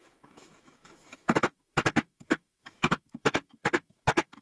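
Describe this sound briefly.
Mallet striking a 1-inch chisel, chopping waste out of a half-lap in a pine board: a run of sharp knocks in uneven clusters.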